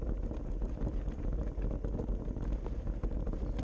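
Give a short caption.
A mountain bike riding over a rough, stony track: tyres crunching and the bike rattling over loose stones, under heavy wind buffeting on a handlebar-mounted GoPro's microphone.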